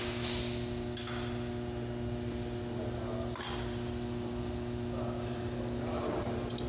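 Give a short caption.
Steady electrical hum.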